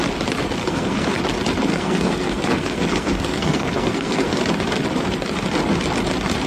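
Gentle rain falling on a car's windscreen, heard from inside the cabin: a steady hiss dotted with many small drop ticks.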